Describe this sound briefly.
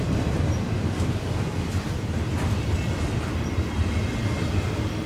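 Double-stack intermodal freight train's container well cars rolling past: a steady rumble of steel wheels on rail, with scattered clicks and knocks.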